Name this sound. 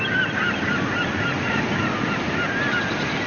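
surf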